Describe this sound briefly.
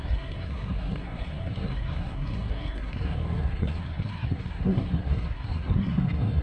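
Wind buffeting the microphone and road rumble while cycling, a steady low rumble that flickers irregularly.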